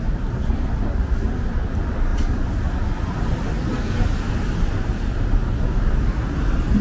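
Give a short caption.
Street traffic ambience: a steady low rumble of road traffic.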